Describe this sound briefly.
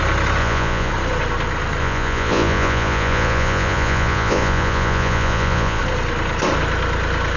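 Eicher 380 tractor's diesel engine running steadily while its hydraulics tip a heavily loaded trolley, with a wavering higher tone above the engine note.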